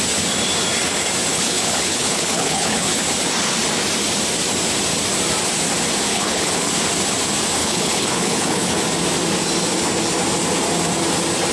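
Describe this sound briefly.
WDP 4B diesel locomotive with its turbocharged EMD engine, and the train behind it, running as a steady roar under a rushing hiss.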